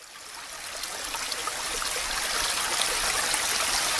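Water running and trickling steadily into an aquaponics tank, with small drips and splashes, fading in over the first couple of seconds.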